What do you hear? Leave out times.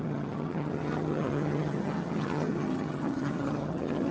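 Super truck racing engines running hard around the oval. Several engines overlap, their pitch rising and falling as the trucks go by.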